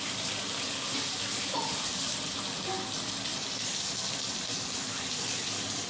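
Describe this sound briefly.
Spiced pineapple and onion paste sizzling in oil in a frying pan as raw hilsa steaks are laid into it: a steady hiss, with a couple of light knocks of the spoon against the pan.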